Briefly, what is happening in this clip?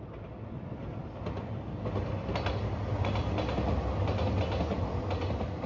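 Anpanman Torokko diesel train approaching and passing.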